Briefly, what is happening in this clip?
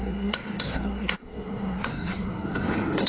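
Metal spoon stirring a thick mayonnaise mixture in a ceramic bowl, clinking against the bowl's sides: about a dozen sharp, irregular clinks with a short ring.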